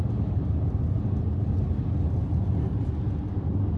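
Steady road and engine rumble inside a moving car's cabin, a low even drone with no sudden sounds.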